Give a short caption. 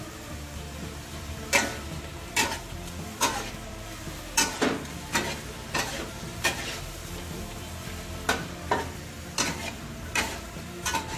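Metal spatula scraping and clanking against a steel wok while stir-frying green beans and pork, over a steady sizzle.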